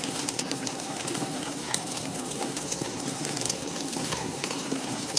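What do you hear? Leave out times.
Tortilla pizza crust frying in butter in a hot stainless steel frying pan: a steady sizzle with a scatter of small crackles.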